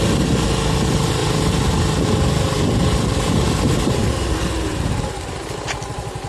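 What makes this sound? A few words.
motorcycle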